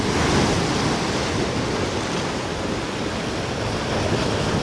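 Surf breaking and washing over shoreline rocks: a steady rushing of foaming seawater.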